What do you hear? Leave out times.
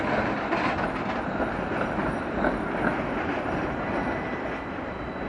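Trams passing on street track.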